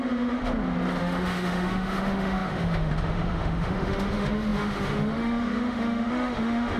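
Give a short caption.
Racing Ford Cortina's engine heard from inside the cabin, revving up and dropping back again and again as it is driven hard through gear changes and corners.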